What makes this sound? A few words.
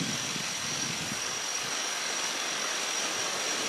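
marker pen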